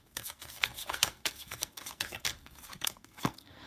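Tarot cards being shuffled and flicked through in the hands: a quick, irregular run of soft card clicks and slides.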